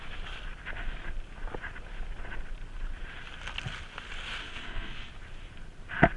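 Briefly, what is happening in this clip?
Dry leaf litter and undergrowth crackling and rustling as a person moves through it.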